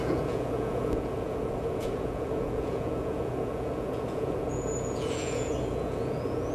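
Steady low rumble. In the second half come a few high whistles like a dolphin's, one held and then falling, and one gliding upward.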